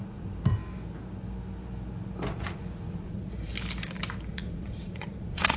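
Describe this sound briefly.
Butter's paper wrapper crinkling and crackling in short bursts as a stick of butter is peeled out of it onto cut sweet potatoes, over a steady low hum.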